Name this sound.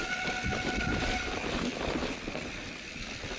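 bike brake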